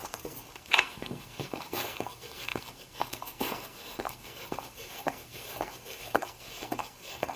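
A dog licking and smacking as it eats scraps of roast beef off a rug: a faint, irregular string of short wet clicks, the loudest about a second in.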